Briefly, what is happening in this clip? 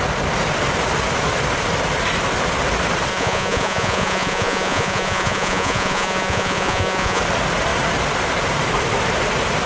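Steady, loud rushing noise, like wind on the microphone or running water.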